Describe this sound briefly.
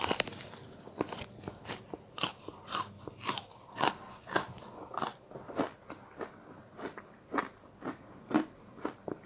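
A person biting and chewing crunchy, snow-like frozen ice close to the microphone: a long run of sharp, irregular crunches.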